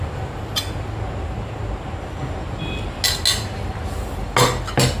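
Steel serving spoon clinking against a ceramic plate and dishes while cooked rice is scooped out: a light clink about a second in, then two pairs of sharp clinks about three and four and a half seconds in, the later pair the loudest.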